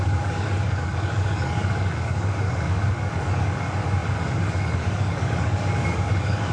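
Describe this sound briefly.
GE CM22-7i diesel-electric locomotive (SRT 4500 series, Cummins KTA-50L engine) running as it approaches, its steady low engine drone growing gradually louder.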